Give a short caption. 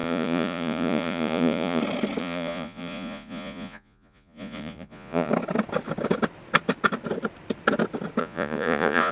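Coping saw cutting the profile of a crown molding in runs of fast strokes, broken by short pauses.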